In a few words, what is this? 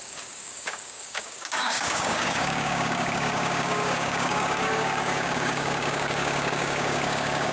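tractor engine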